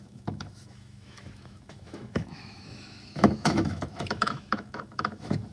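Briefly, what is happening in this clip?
Phillips screwdriver backing screws out of a 2021 Isuzu D-Max's plastic door trim panel: a couple of isolated clicks.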